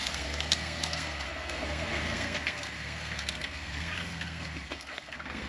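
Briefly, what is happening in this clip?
Off-road 4x4's engine running at low speed, its note rising and easing, with a few sharp clicks and knocks over it.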